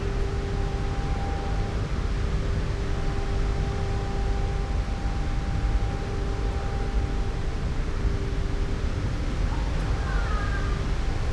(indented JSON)
{
  "title": "Plänterwald, Berlin, Germany - wind, turning wheel",
  "date": "2015-09-06 17:13:00",
  "description": "Sonopoetic paths Berlin",
  "latitude": "52.49",
  "longitude": "13.49",
  "altitude": "33",
  "timezone": "Europe/Berlin"
}